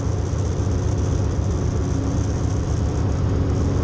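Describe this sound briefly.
Cabin noise of a de Havilland DHC-2 Beaver in flight: its Pratt & Whitney R-985 radial engine and propeller running steadily with a fast, even pulsing.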